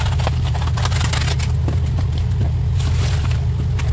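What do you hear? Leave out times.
Marble-pattern self-adhesive vinyl film being unrolled, handled and smoothed by hand onto a granite countertop: irregular crackling, rustling and scraping, over a steady low hum.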